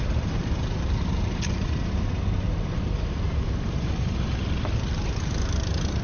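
A boat engine running steadily with a low rumble, with a couple of faint clicks in the middle.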